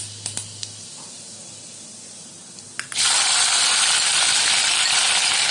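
Cumin seeds crackling in hot oil in a kadhai, with a few sharp pops. About three seconds in, finely chopped onion drops into the oil and a loud, steady sizzle of frying starts at once.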